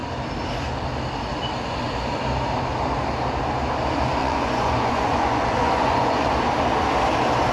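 Steady rumble of busy street traffic, cars and buses, slowly growing louder.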